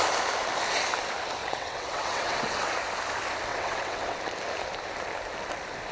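Hot oil sizzling and bubbling hard as raw potato sticks are tipped into a deep pan to fry as French fries. The sizzle is loudest in the first second as the potatoes go in, then eases slightly.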